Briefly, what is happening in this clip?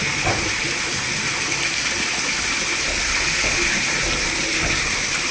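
Climbing perch (koi) fingerlings splashing and flapping in a shallow metal basin of water as a hand stirs and scoops them.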